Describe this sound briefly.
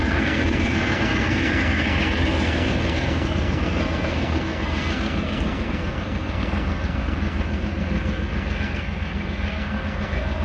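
A GE P40DC diesel-electric locomotive runs under power at the rear of a departing train, its engine a steady low hum mixed with wheel and rail noise. It slowly fades as the train moves away.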